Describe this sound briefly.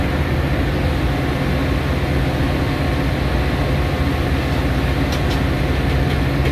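Metra bilevel commuter train rolling along the platform: a steady rumble with a low drone.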